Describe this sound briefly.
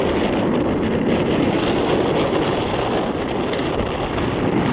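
Strong wind buffeting the microphone in a steady rush, over small wind-driven waves lapping in sandy shallows.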